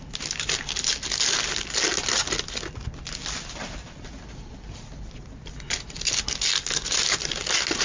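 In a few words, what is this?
card pack wrapper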